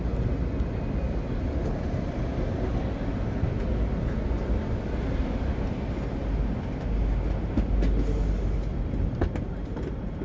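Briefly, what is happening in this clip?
Hong Kong Tramways double-deck electric tram running along its rails: a steady low rumble.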